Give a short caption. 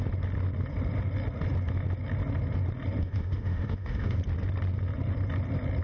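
Steady low rumble of wind buffeting and road vibration picked up by a seat-post-mounted GoPro while cycling through city traffic, with a constant low drone and no distinct events.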